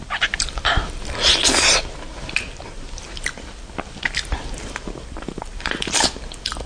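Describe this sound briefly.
Close-miked eating sounds: sparse, soft wet chewing and mouth clicks while durian flesh is eaten.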